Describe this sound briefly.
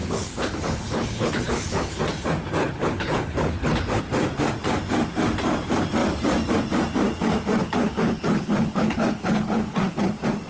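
A steam locomotive and its train draw closer, with a rumble that builds slowly.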